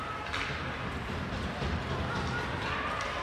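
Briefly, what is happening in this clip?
Ice hockey rink ambience: background voices of spectators with occasional shouts, and scattered sharp clacks of sticks and puck striking the ice and boards.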